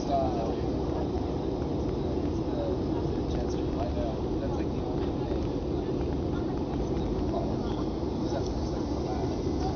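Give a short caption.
Steady roar of jet engines and rushing air inside the cabin of an Airbus A320-family airliner climbing after takeoff.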